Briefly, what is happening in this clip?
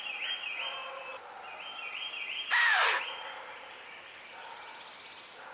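White-tailed deer blowing.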